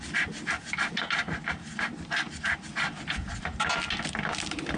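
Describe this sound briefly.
Ratchet wrench working the 12 mm centre bolt of the oil filter cover.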